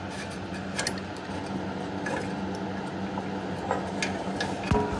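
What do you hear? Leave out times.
Hands working the metal power steering cooler lines and bracket: a few light clicks and taps.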